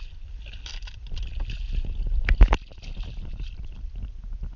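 Hooked bass thrashing and splashing at the water's surface beside the boat, with its loudest burst of splashes and knocks about two and a half seconds in. Low wind rumble on the microphone underneath.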